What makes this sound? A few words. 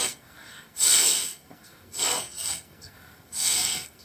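blowing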